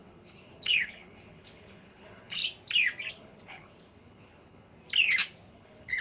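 A bird calling in short, loud chirps, each sliding down in pitch. The calls come in uneven bursts a second or two apart, about five or six in all, with the densest cluster near the end.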